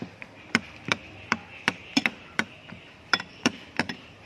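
Metal ladle knocking against a ceramic bowl as it stirs the soup: about ten sharp, irregularly spaced knocks.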